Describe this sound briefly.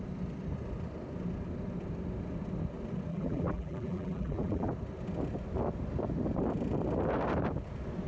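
Car driving slowly, heard from inside the cabin: a steady low rumble of engine and road noise.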